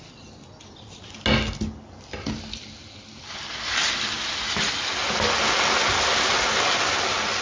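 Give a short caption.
Hard household items knocked and set down several times.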